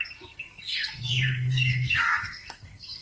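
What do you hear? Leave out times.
Small birds chirping, with many short, high calls overlapping throughout and a faint steady high tone beneath them.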